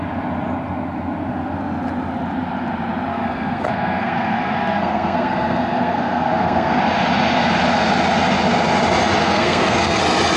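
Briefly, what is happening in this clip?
Twin-engine turboprop airplane flying low overhead.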